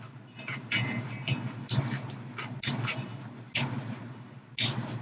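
Close-up chewing of a raw-vegetable lettuce wrap, carrot and green pepper strips crunching between the teeth, a sharp crunch about once a second.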